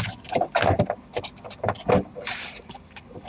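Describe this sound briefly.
Plastic bottom cover of a Dell Inspiron 15 5567 laptop being pressed onto the chassis by hand: clusters of sharp clicks, snaps and rattles as its clips engage.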